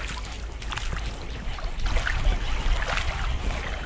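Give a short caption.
Wind rumbling on the microphone over faint water sounds around a small boat, with a few sharp clicks and knocks.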